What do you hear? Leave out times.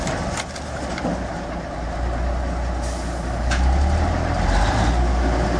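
Engine of an old lattice-boom crawler crane running as the crane travels on its tracks, with a heavy low rumble that swells and drops in long stretches.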